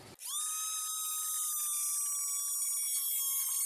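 Oscillating multi-tool running with a steady high-pitched whine as its blade cuts across a thin strip of wood. The whine starts abruptly just under half a second in.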